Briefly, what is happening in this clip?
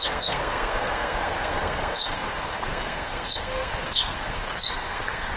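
Eurasian tree sparrow chirping over and over.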